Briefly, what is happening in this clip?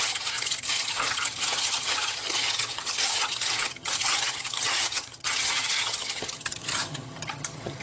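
Thin clear plastic bag crinkling and crackling as it is peeled off a small plastic toy house.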